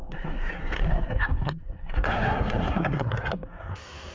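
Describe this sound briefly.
Muffled rushing of water heard underwater through the camera.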